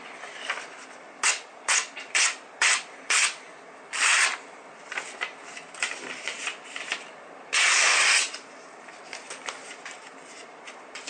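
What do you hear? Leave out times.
Freshly sharpened knife slicing through a sheet of printed paper as a sharpness test: two longer rustling passes.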